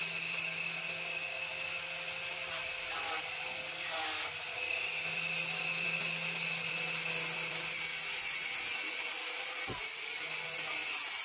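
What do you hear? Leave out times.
Angle grinder mounted as a homemade sliding cut-off saw, its abrasive cut-off disc running with a steady high whine and grinding through metal, the grinding noise swelling and wavering as the disc is fed into the cut. A few sharp clicks stand out along the way.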